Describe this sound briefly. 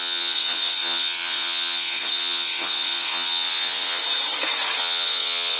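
Vacuum cleaner running steadily with a high, even whine, with occasional light clicks.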